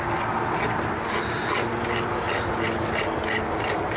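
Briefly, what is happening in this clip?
Ratchet and spindle socket working the rear axle's spindle lock nut loose.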